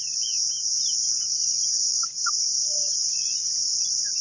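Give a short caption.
Steady high-pitched insect drone (cicadas or crickets) throughout.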